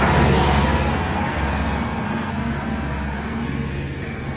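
Vintage tractor engine running as the tractor drives past, its steady hum slowly fading as it moves away.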